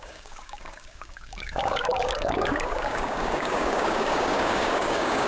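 Creek water rushing over rocks, heard underwater through a hydrophone: faint ticking and bubbling at first, then a dense, steady fizzing rush that sets in about one and a half seconds in.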